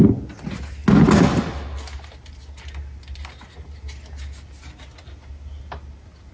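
Hands working hoses and connectors loose around an engine's intake manifold: a loud rattling clatter about a second in, then scattered faint clicks and taps.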